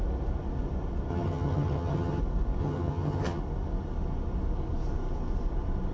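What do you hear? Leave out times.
A car's steady low driving rumble of engine and road noise, heard from inside the cabin.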